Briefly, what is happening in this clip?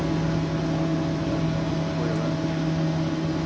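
A boat's engine running steadily at low speed, a constant hum.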